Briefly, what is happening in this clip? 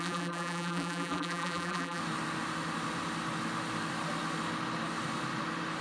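A machine running steadily with a constant hum.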